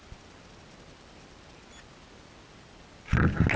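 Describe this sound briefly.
Water heard from inside a GoPro's waterproof housing floating as a bobber: faint for most of the time.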